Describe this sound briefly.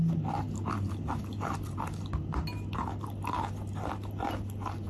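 Close-up crunching and chewing of a lump of chalk.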